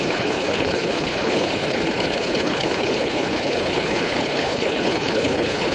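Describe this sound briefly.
Buell 1125R motorcycle with its 1125 cc V-twin cruising at steady speed, heard from a camera mounted on the bike: steady wind noise over the microphone with the engine's drone beneath, no change in engine speed.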